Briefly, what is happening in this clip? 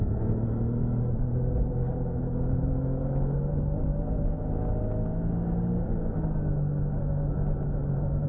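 Porsche 911 rally car's flat-six engine.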